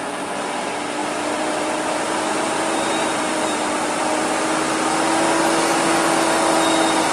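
Heavy cargo truck's diesel engine running as it comes closer, its steady hum rising slightly in pitch and growing louder for about seven seconds, mixed with the noise of following traffic.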